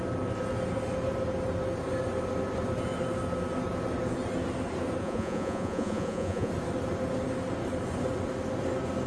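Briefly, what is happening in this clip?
A 2008 VW GTI's 2.0 L turbocharged four-cylinder idling steadily through a 3-inch Magnaflow cat-back exhaust with no resonator, a constant drone with no revving.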